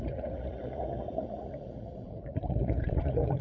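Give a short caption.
Underwater scuba breathing.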